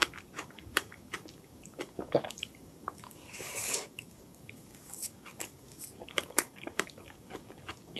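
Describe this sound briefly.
Close-miked mouth sounds of eating strawberry cream cake (soft sponge, cream and fresh strawberries).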